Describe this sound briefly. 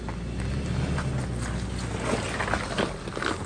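Off-road SUV engine running steadily at low revs while crawling a trail, with scattered knocks and clicks over it.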